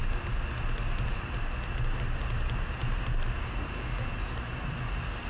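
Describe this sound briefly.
Small, irregular clicks and taps of a stylus on a pen tablet while equations are handwritten, over a steady low rumble and a faint high whine.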